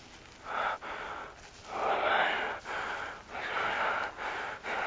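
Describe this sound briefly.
A person breathing hard in ragged, gasping breaths.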